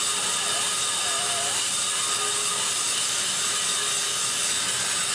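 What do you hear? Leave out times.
High-speed die grinder running a rotary bit inside a big-block Chevy cylinder head's exhaust port, cutting away port metal in a continuous high whine whose pitch wavers as the bit loads and unloads.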